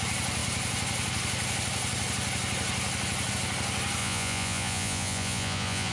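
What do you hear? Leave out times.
Band sawmill running steadily, its vertical blade ripping lengthwise through a long wooden beam, a dense hiss over the constant hum of the mill's drive.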